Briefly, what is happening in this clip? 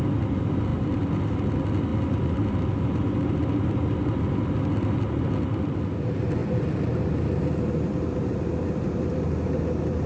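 Steady drone of a jet airliner cabin in flight.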